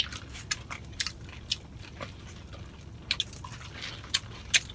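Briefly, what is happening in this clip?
A person chewing a mouthful of taco, faint and close, with a scattering of small, irregular mouth clicks.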